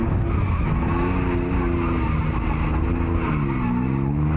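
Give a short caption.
Drift car's engine heard from inside the cabin, running loud with its revs rising and falling again and again through a drift run, over steady tyre-skid noise.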